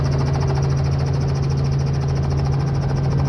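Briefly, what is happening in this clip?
Small helicopter's engine and rotor running steadily on the ground, heard from inside the cabin: a loud, even, low drone.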